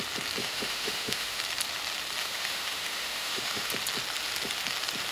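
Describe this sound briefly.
Potatoes and mushrooms sizzling in a frying pan over a Finnish candle log fire.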